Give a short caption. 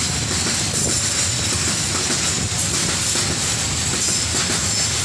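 Freight train of flat wagons loaded with steel coils rolling past close by: a steady, heavy rumble of wheels on rail, with a few faint clacks over the rail joints.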